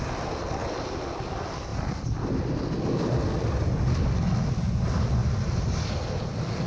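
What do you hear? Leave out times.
Wind rushing over an action camera's microphone and a snowboard scraping over hard, icy snow while riding down a piste. Loud and steady.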